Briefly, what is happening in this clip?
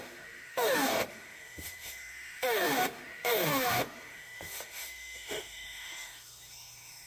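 Handheld rotary engraving tool with a small ball burr cutting into gold chrome paint.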